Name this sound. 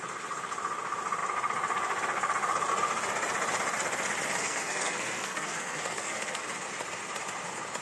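steam locomotive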